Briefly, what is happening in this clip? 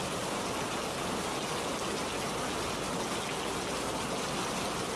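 Steady rain falling: a constant, even hiss with faint individual drop ticks here and there.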